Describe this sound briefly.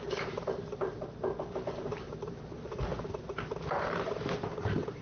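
Bottles and containers being handled in a kitchen cupboard: irregular light taps, clinks and rustles as they are moved about, over a faint steady hum.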